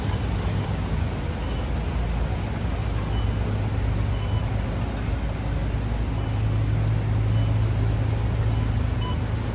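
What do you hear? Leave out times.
City bus engine idling with a steady low hum that swells at times, amid bus-interchange vehicle noise.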